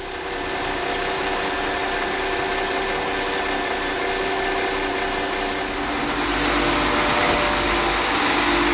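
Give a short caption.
West Midlands Railway diesel passenger train running past along the platform.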